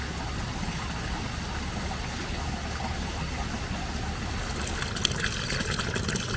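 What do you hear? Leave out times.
Running water trickling, a steady rushing noise with a low rumble underneath.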